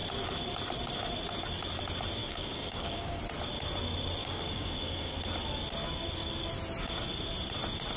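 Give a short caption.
Night insect chorus, a steady high-pitched trilling, as picked up by the Nikon Coolpix P510 compact camera's built-in microphone.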